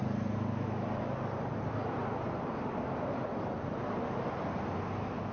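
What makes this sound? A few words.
engine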